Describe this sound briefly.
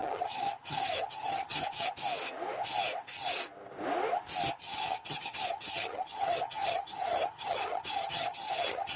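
Hand-held turning tool cutting into a wooden vase blank spinning on a lathe: a scraping, shaving sound in many short passes with brief breaks, with a wavering whine riding along with the cuts.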